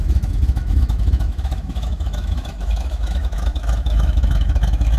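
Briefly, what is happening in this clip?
1970 Plymouth Barracuda's 440 Six-Barrel V8, with triple two-barrel carburettors, running as a deep steady rumble.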